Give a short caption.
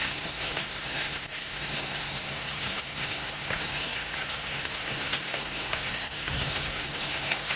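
Beef brisket chunks sizzling steadily in hot oil in a stainless steel wok as they brown, stirred now and then with a spatula that clicks and scrapes against the metal.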